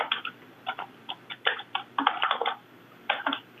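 Computer keyboard being typed on, picked up by a participant's open microphone on a video call: irregular clusters of quick keystroke clicks, sounding thin through the call audio.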